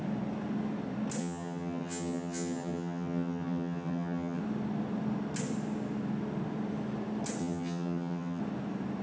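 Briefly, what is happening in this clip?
Jewelry laser welding machine humming steadily, with sharp, very short snaps from individual laser pulses hitting a silver chain piece.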